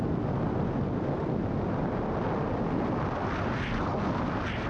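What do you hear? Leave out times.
Loud, steady wind rushing over the microphone of a hang glider in flight.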